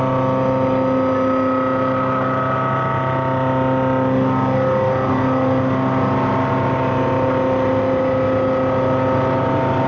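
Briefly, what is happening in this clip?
Mori Seiki MH-50 horizontal machining center cutting under flood coolant: a steady whine of several held pitches over the hiss of coolant spray.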